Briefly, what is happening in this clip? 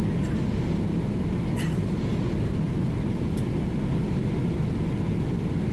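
Steady cabin noise of a Boeing jet airliner in flight: an even, low roar of the engines and the airflow over the fuselage, with no change in level.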